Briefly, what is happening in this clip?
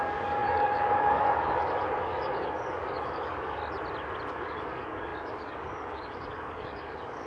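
Airbus A350-900 taxiing, its Rolls-Royce Trent XWB turbofans running at low thrust.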